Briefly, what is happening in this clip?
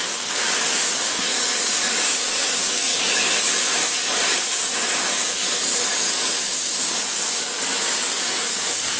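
Oxy-acetylene torch flame burning with a steady hiss while preheating thick steel before welding.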